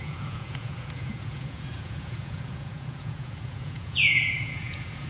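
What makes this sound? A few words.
bird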